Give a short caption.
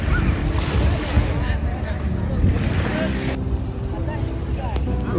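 Wind buffeting the microphone with low rumble, over beach ambience of small waves lapping at the shore and distant voices.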